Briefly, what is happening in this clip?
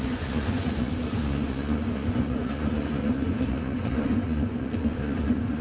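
Metre-gauge train of the Mesolcina railway running, heard from its rear cab: a steady rumble and hum of wheels on rail.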